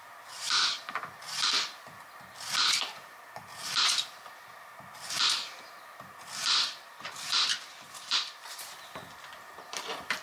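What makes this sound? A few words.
kitchen knife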